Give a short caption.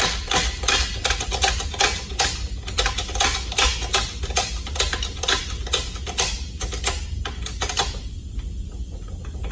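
Hand pump of a wheel dolly's hydraulic bottle jack being worked to lift a truck wheel.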